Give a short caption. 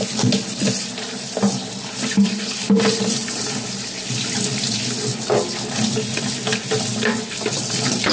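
Kitchen tap running and splashing water over a plastic washing-machine pulsator in a stainless steel sink, with several sharp knocks as the plastic disc is handled and bumped in the sink.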